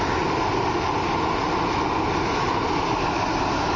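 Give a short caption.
Lucky Peak Dam's outlet conduits discharging a high-pressure flood-control release: two jets of water blasting out and crashing into the river spray in a loud, steady rushing roar that does not let up. It is the yearly release that lowers the reservoir to take in snowmelt.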